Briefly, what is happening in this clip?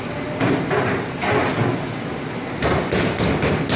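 Scattered knocks and clinks of kitchen utensils against steel.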